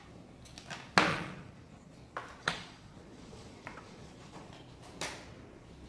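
Tabletop handling sounds: a sharp knock about a second in, then a few lighter clicks and taps, as a hot glue gun is put down and stiff paper cut-outs are pressed into place.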